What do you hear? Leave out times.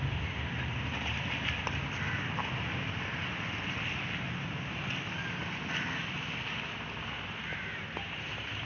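Steady outdoor urban background of road traffic.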